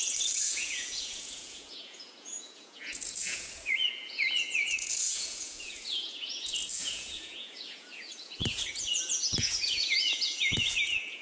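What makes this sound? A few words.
cow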